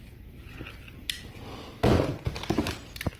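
Handling noise as a stick-welding electrode holder and its coiled rubber lead are lifted among bagged accessories in a cardboard box: soft rustling, a click, then one loud thunk a little past halfway, followed by a few lighter clicks.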